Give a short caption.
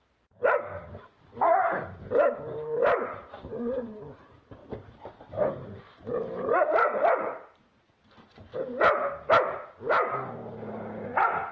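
Galgo and sloughi dogs play-fighting, growling and barking in repeated short bursts.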